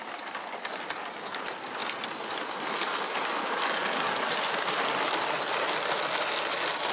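Gauge 1 live-steam locomotive running past with its wagons: steam hissing under a rapid mechanical clicking, loudest as it passes about three and a half seconds in.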